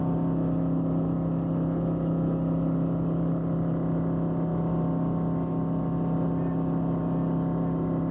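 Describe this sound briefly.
Fishing trawler's engine running steadily, a constant drone.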